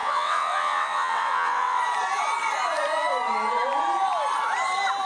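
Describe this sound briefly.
Concert audience screaming and cheering, many high voices gliding and overlapping.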